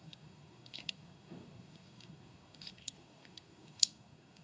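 Scattered light metallic clicks of a key turning a mortise cylinder in a mortise lock body, its cam pulling back the locking plate and retracting the latch. The sharpest click comes about four seconds in.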